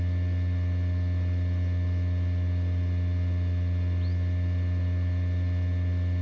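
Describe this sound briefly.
Steady electrical hum of an egg incubator, a constant low drone with many steady overtones and no change in level.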